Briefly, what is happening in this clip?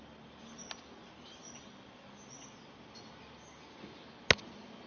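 A plastic sports-drink bottle, part filled with liquid, is flipped and lands again and again on a concrete step.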